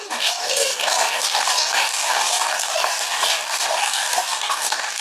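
Congregation applauding, a dense patter of many hands clapping that begins to thin near the end.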